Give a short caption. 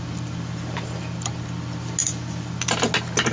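Small sharp clicks and taps from fly-tying tools handled at the vise while the thread is split with a needle.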